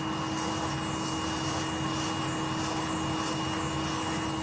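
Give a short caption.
Vacuum cleaner running steadily through a hose fitted with a soft-bristle brush nozzle, brush-vacuuming a mouldy paper document: a rush of air with a constant hum and a thin high whine.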